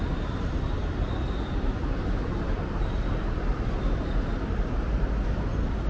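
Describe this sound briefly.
Steady low rumble of street traffic and idling vehicles.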